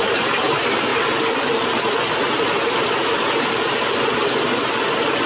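Steady rushing outdoor background noise, even and without any distinct bird call, that drops out for an instant near the end.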